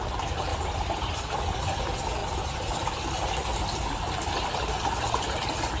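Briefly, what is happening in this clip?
Steady running, trickling water, with a low steady hum beneath it.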